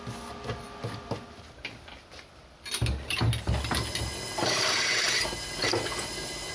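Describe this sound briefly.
AEG bench drill press drilling into metal in a vise. After a quiet start and a few low knocks.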